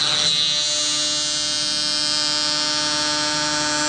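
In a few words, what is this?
CNC mill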